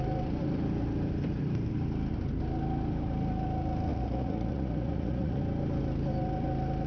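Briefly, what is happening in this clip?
Go-kart's small engine running steadily under throttle as the kart laps the track, its pitch holding nearly steady with a couple of slight dips.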